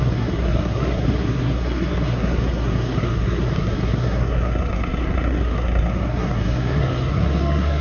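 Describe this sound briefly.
Grizzly 200cc ATV engine running steadily, with no clear revving or change in pace.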